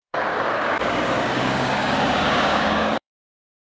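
Steady road-traffic noise from the street beside a bus stop, an even hiss with a faint low hum. It starts about a third of a second in and cuts off abruptly a little after three seconds.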